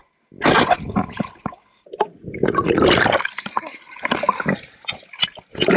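Sea water splashing and gurgling around a waterproof action camera as it dips in and out of the water. The sound comes in uneven bursts with a couple of brief dropouts near the start.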